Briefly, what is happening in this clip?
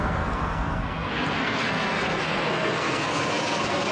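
Jet airliner engines through successive landings.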